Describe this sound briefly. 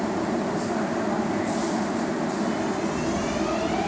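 R142A subway train pulling away on the express track.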